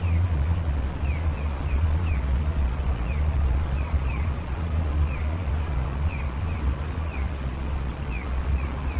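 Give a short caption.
Riverside ambience: a steady rush of shallow river water over a low rumble, with a small bird calling over and over in short, high chirps.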